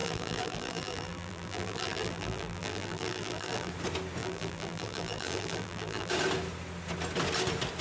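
Hydraulic rock breaker on a Komatsu PC200 excavator hammering into rock in rapid repeated blows, over the steady running of the excavator's diesel engine.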